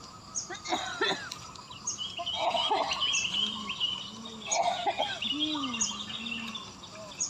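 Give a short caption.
Birds chirping and calling in a rural setting, with a few short, sharper sounds standing out among them.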